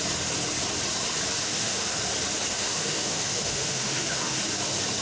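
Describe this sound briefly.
Aquarium aeration and filter running: a steady hiss of bubbling water with a faint low hum underneath.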